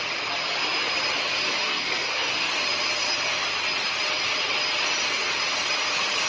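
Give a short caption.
Play dough extruder and packing machine running steadily: a continuous mechanical drone with a thin, steady high whine.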